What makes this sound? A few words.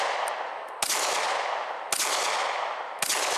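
pistol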